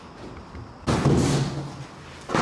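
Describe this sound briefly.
Stiff cardboard flaps and panels of a large shipping box being pulled open and folded back.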